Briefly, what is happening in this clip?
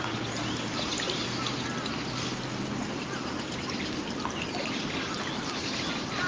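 Rain falling steadily onto a puddle.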